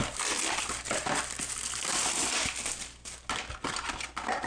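Plastic shrink wrap being torn and peeled off a trading card box, crinkling and crackling in quick snaps, loudest around the middle.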